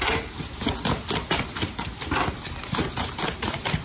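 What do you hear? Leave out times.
Cards being handled on a hard tabletop: an irregular run of light clicks and taps.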